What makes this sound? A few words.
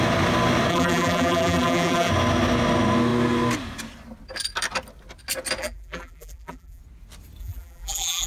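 milling machine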